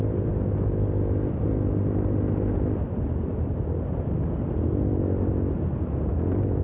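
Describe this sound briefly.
Bajaj Pulsar motorcycle's single-cylinder engine running steadily at about 80 km/h, its note shifting slightly with the throttle, with a steady low rumble of wind and road under it.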